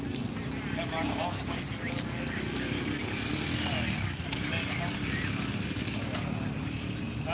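Outdoor ambience: a steady low rumble under faint, distant voices.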